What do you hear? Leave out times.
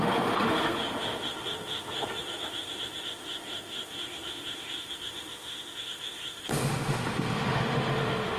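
Distant fireworks.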